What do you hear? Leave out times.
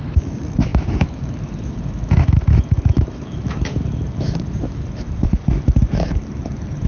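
Handling noise from a phone camera being moved and turned: scattered knocks and bumps, a few in quick clusters, over a faint steady outdoor background.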